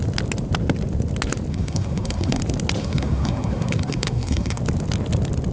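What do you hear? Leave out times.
A fire burning: a steady low rushing noise with irregular sharp crackles throughout and a few louder pops.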